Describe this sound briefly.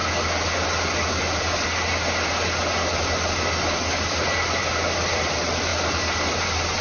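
Borewell drilling rig running steadily at full power: a loud, unbroken mechanical noise with a constant low hum and a thin steady high tone through it.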